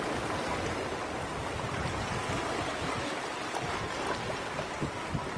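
Small sea waves washing and fizzing over a shallow rocky reef flat, with wind buffeting the microphone.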